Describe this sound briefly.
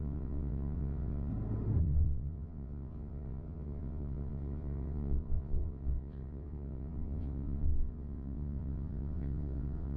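Car driving along a narrow country road, heard from inside: a steady rumble of engine and tyres.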